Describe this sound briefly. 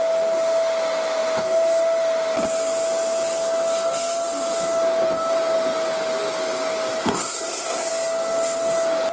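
Canister vacuum cleaner running steadily: a constant motor whine over rushing air, with a few light knocks along the way.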